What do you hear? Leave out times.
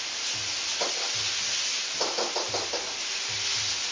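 Sliced pork sizzling in oil in a hot Chinese wok as it is stir-fried with long cooking chopsticks: a steady frying hiss.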